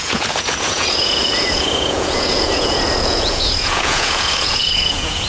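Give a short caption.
Insects trilling.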